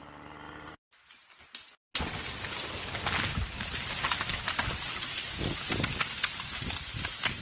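A chainsaw running briefly at idle, then a felled conifer crashing down through the forest: a loud, sustained crackling of breaking branches and twigs, peppered with sharp snaps, starting about one and a half seconds in.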